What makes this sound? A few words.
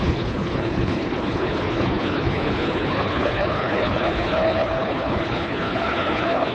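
jet engine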